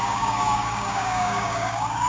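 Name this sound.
siren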